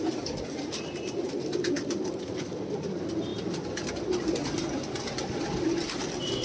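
A flock of domestic pigeons cooing together in a steady, dense chorus, with scattered sharp clicks and a short high tone near the end.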